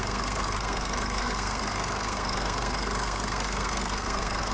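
Steady hum and hiss with nothing else in it: the background noise of a silent film's VHS transfer.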